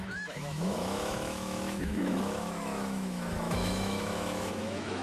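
Racing-car engine revving, its pitch rising and falling.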